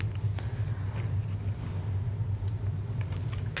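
A few faint clicks and taps of tarot cards being handled as the next card is drawn from the deck, the clearest just before the end, over a steady low background hum.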